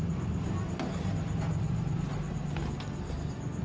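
A steady low hum, with one sharp click about a second in and a fainter tick near three seconds.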